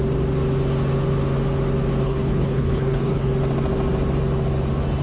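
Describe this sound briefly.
Helicopter in steady flight: a loud, unchanging drone of turbine and rotor with a constant low hum and a fast low beat from the blades.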